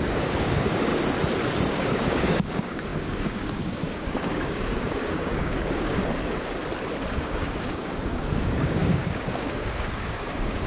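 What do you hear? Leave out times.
Fast, shallow river rapids rushing steadily, close by, with wind rumbling on the microphone.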